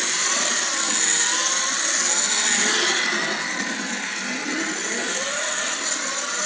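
Small electric motor of a 1958 Plymouth Belvedere police slot car whining as the car laps the track, its pitch rising and falling as it speeds up and slows.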